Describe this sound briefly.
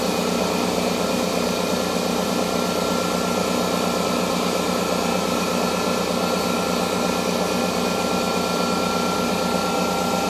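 Shop air compressor running steadily with a fast, even pulsing chug, building tank pressure. It is not a quiet compressor.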